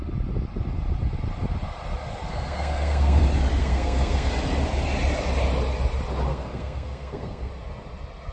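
The ○○のはなし tourist train, a KiHa 47 diesel railcar, running through the station. Its engine rumble and wheel noise build to a peak about three and a half seconds in, then fade as it moves away.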